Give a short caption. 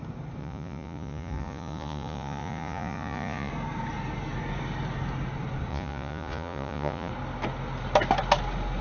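Ford F450 truck idling steadily, a low even hum.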